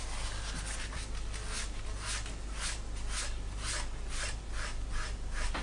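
A paper tissue wiping over the painted plastic wing of a model aircraft kit in short rubbing strokes, about two a second, taking a dried enamel wash back off the surface.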